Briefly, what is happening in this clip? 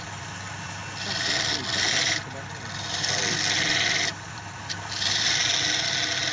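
Hand-held chisel cutting into a spinning wooden cylinder on a wood lathe.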